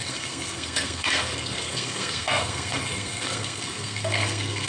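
Sliced onions sizzling in hot oil in a kadhai while a wooden spatula stirs them. The spatula knocks sharply against the pan about three times in the first few seconds.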